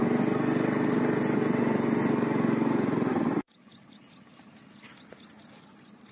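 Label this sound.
motorcycle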